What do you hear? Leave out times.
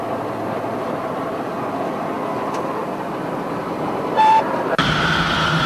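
Stryker armoured vehicle's diesel engine and drivetrain running on the move, heard from inside the hull beneath an open hatch.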